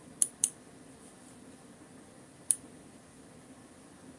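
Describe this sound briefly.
Computer mouse clicking faintly: about ten short, sharp clicks spread out, several in quick pairs, over a faint steady hum.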